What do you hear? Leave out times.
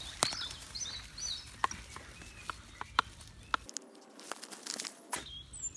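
A dog rooting and digging with its nose in dry grass and soil, giving a run of scratching, rustling clicks. Small birds chirp a few times in the background.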